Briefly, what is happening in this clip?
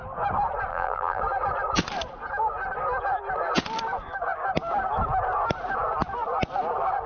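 A large flock of Canada geese honking continuously, many calls overlapping into one dense chorus.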